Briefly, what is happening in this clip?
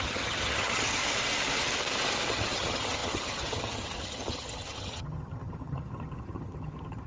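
Diced onions and tomato paste sizzling in a ceramic-coated frying pan, with a wooden spatula scraping and knocking against the pan as they are stirred.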